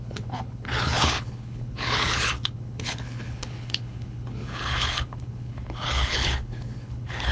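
Rotary cutter rolling through layered cotton quilt fabric along the edge of an acrylic ruler on a cutting mat, in five short strokes of under a second each as the block is trimmed square, with a few light clicks between them.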